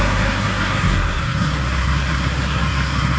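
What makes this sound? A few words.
boom lift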